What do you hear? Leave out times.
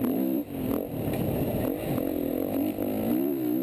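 A 2010 Honda CRF450R's single-cylinder four-stroke engine at race pace, revving hard and easing off again and again, its pitch climbing and dropping repeatedly, heard from the rider's helmet camera.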